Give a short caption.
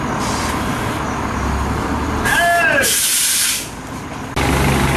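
Short bursts of compressed air hissing.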